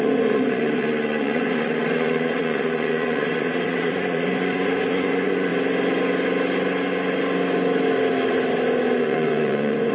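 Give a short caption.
Fordson Major tractor's diesel engine running steadily as the tractor drives along the road, heard from the cab.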